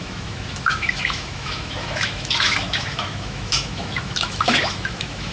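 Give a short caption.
Water splashing and dripping in a stainless steel basin as a baby macaque is washed by hand, with scattered splashes and drips.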